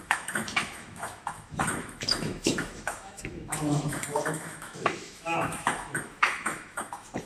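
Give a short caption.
Table tennis rallies: a plastic ball clicking sharply off the bats and the table in quick, irregular runs of strikes, with short pauses between points.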